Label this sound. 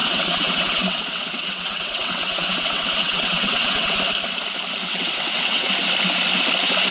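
dripping water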